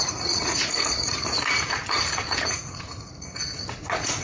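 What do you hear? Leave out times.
Small balls rolling, rattling and clicking around the plastic track under a round cardboard cat scratcher as a kitten bats at them, in irregular knocks.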